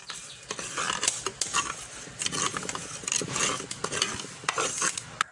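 A ladle stirring and scraping grated coconut as it dry-roasts in a clay pot: a quiet, steady scratchy rustle with many small clicks, stopping near the end.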